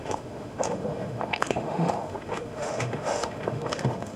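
Close-miked chewing of soft food, with many short wet mouth clicks and smacks scattered through.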